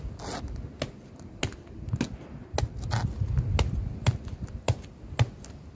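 A large kitchen knife chopping into the hard, spiky husk of a durian: about nine sharp strikes, roughly one every half second to second.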